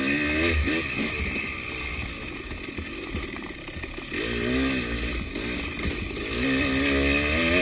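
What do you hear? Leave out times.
KTM 300 two-stroke dirt bike engine revving up and down over and over as the throttle is worked on rough trail, with a few sharp knocks from the bike over the terrain.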